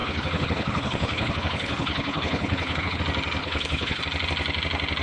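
A 220cc ATV's GY6-type single-cylinder four-stroke engine idling steadily.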